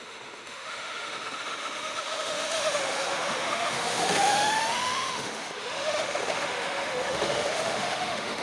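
Radio-controlled scale crawler trucks driving past on sand: the electric motor and gear whine rises in pitch as the first truck comes close, loudest about four seconds in, then swells again as the second truck passes, over a rough noise from the tyres on the ground.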